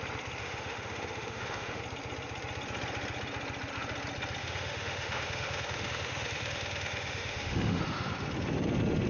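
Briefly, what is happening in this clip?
Old BMW motorcycle engine ticking over at low revs, running steadily.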